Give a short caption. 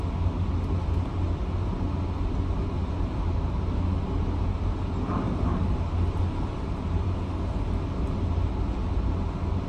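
Heavy demolition excavators running, a steady low diesel rumble muffled through office window glass.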